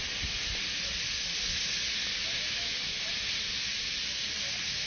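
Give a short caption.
Steam locomotive blowing steam from its open cylinder drain cocks, a loud, steady hiss with no exhaust beat.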